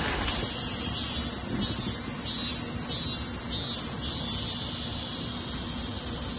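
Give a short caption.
Chorus of summer insects.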